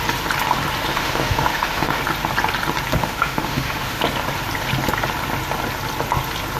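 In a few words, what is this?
deep frying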